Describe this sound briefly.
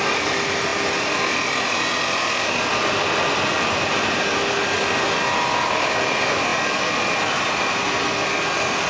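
CNC wood-turning lathe running, its cutter shaving a spinning wood blank into a baluster or leg profile: a steady, unbroken cutting noise with a faint whine.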